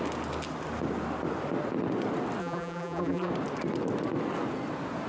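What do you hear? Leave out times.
Aerial fireworks going off in quick succession: sharp cracks and pops over a continuous rumbling wash of distant bangs.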